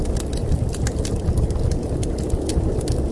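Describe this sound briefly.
A steady low rumbling noise with many irregular sharp crackles and clicks scattered through it.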